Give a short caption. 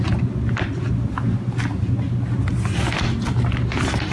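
Plastic film packaging bags, some foil-lined, crinkling and crackling irregularly as they are handled, flexed and opened. A faint steady low hum sits underneath.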